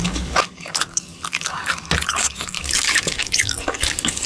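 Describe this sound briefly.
Close-miked mouth sounds of biting into and chewing soy-sauce marinated raw crab with rice: a rapid run of sharp, wet clicks and crunches, loudest at the first bite.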